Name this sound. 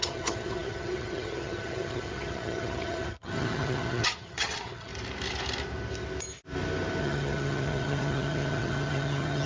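welding arc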